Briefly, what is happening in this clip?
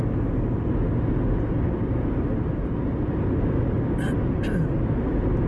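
Steady low rumble of tyre and engine noise inside a car's cabin while cruising on a highway.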